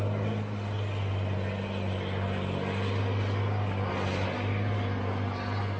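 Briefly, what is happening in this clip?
Diesel engine of a John Deere tracked knuckleboom log loader running under hydraulic load, its pitch stepping up and down as the boom swings and the grapple works.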